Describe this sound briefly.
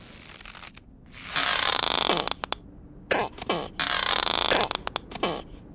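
A horse snorting and neighing: loud blowing snorts.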